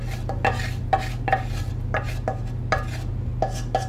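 A spoon stirring hot sugar syrup into a bowl of hard, crunchy fried kurma pieces: a run of irregular clattering knocks, about two or three a second.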